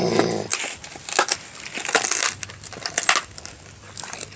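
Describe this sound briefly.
Alaskan malamute gnawing and chewing a raw meaty bone: irregular sharp clicks and crunches of teeth on bone.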